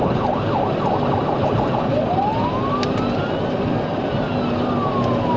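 Police car siren sounding during a high-speed pursuit. It goes quickly up and down at first, then switches to a slow rising and falling wail, over steady road noise.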